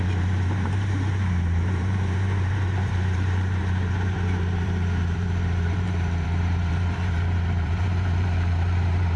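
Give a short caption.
Diesel engines of heavy earthmoving machinery, a bulldozer and a dump truck, running steadily with a loud low drone.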